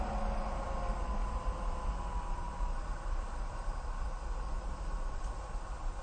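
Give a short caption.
Car engine and road rumble heard from inside the cabin while creeping in slow highway traffic.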